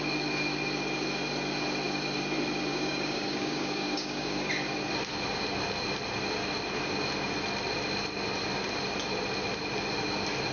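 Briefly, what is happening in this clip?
Blacksmith's forge shop: a steady machine hum.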